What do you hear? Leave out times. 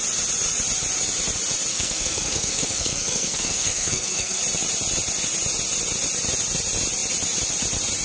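Band sawmill blade cutting lengthwise through a teak log: a steady high whine over a rushing hiss.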